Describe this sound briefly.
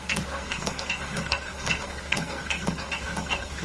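Ross yoke low-temperature Stirling engine running slowly on a mug of hot water, giving a faint, regular ticking as it turns, with an occasional louder click.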